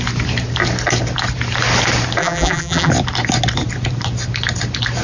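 Cat licking and lapping food from a ceramic saucer: faint, quick, irregular wet tongue clicks over a low steady hum.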